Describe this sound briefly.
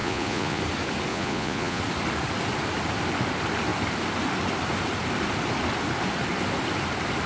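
River water rushing steadily, an unbroken hiss of flowing water that grows a little louder over the stretch.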